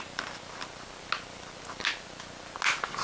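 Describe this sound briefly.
A sheet of paper being folded into a triangle and creased flat by hand. Scattered faint rustles and ticks.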